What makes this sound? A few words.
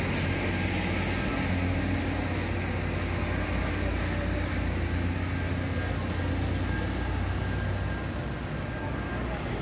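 truck engine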